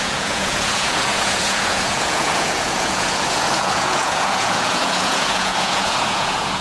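A car driving past on a wet road, its tyres hissing on the water. The sound swells as the car approaches, is loudest a little past the middle, and fades as it moves away.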